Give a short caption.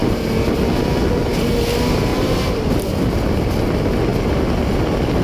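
Snowmobile engine running at speed with wind noise on the sled-mounted camera's microphone. The engine note wavers.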